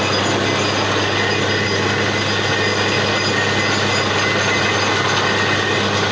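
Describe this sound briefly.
Truck-mounted borewell drilling rig running under load, its engine a loud steady hum beneath dense mechanical noise.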